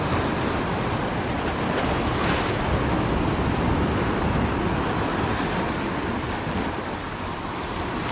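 Ocean surf washing and breaking against the boulders of a rock jetty, a steady rushing with wind buffeting the microphone.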